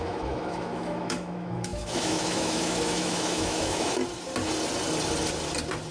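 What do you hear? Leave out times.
Stainless steel tongs turning soybean sprouts in a pot of boiling water, with sharp clicks of metal against the pot several times.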